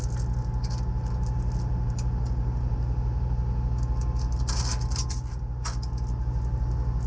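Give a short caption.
Heavy steel tow chain clinking and rattling again and again as it is wrapped and hooked around a truck's undercarriage, over the steady low hum of an idling truck engine.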